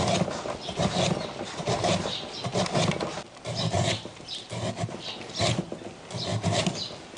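Hand-lever meat slicer chopping through a block of lamb, its steel blade coming down in short, even strokes about twice a second, each with a crunch and scrape.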